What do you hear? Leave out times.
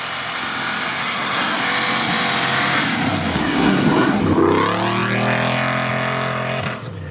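Range Rover engine pulling under load up a snowy slope, growing louder as the vehicle approaches.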